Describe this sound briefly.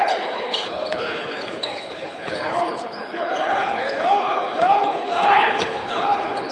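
Live sound of a basketball game in a school gym: players and spectators shouting and calling out, with a basketball bouncing on the hardwood floor now and then.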